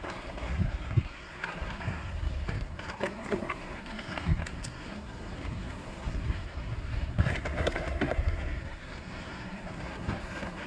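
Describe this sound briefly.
E-bike tyres rolling and crunching over a rough dirt and gravel trail, with the bike rattling and knocking over bumps. Wind buffets the chest-mounted microphone, heaviest in the first part.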